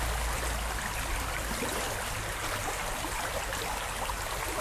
Among the trees along the gently flowing Caol stream behind the Russagh Mill Hostel, Skibbereen.
Recorded onto a Zoom H5 with an Audio Technica AT2022 on a Joby Gorillapod wrapped around a tree.